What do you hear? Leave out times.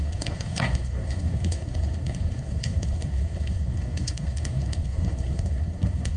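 Wood campfire crackling with scattered small pops over a low steady rumble, while a plastic bag of marinated pork is handled.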